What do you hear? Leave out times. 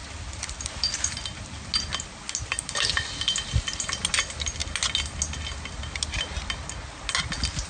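Metal spoon and ladle clinking and scraping against a plate and a stainless steel pot in scattered light clicks.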